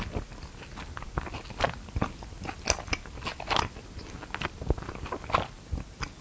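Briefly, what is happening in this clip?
A person biting and chewing pan-fried dumplings coated in a sticky sweet-spicy glaze, close to the microphone: a stream of irregular crunchy, sticky clicks.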